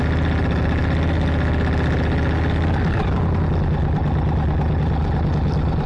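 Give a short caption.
Vehicle engine running steadily on the road, loud on the recording.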